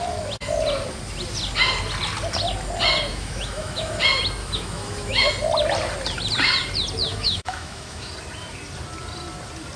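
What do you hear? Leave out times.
Water splashing and trickling, with birds chirping now and then.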